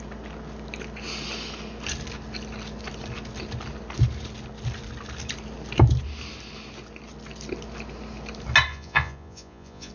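Close-miked chewing and wet mouth sounds of someone eating a cheeseburger and fries, with a few short, loud low thumps about 4, 5.5 and 8.5 seconds in.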